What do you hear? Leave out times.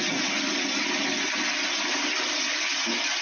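Cistern flush water gushing into a ceramic Indian squat toilet pan.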